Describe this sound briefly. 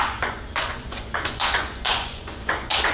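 Table tennis rally.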